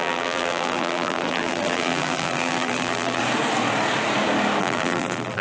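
Street stock race cars' engines running around the oval track, a loud, steady mix of engine noise with one engine note holding steady through the middle.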